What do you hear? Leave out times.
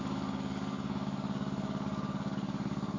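Engine of a small vintage diesel tractor running steadily at even revs.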